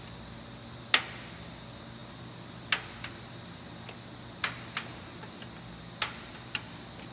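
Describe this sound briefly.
Kitchen clatter: about nine sharp, irregular clinks and clicks over a steady low hum.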